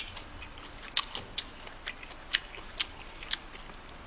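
A person chewing a mouthful of food close to the microphone: soft, wet mouth clicks and smacks, irregular, a few a second.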